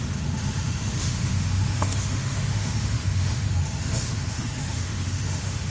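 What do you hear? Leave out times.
A steady low rumble of background noise, with a few faint clicks.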